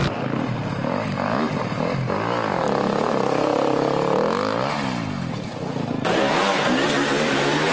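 Enduro dirt bike engine revving, its pitch rising and falling over and over as the throttle is worked. The sound changes abruptly about half a second in and again near the end, where different recordings are spliced together.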